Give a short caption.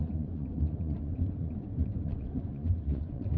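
Car driving at highway speed, heard from inside the car: a steady low rumble of road and engine noise, with a few brief clicks.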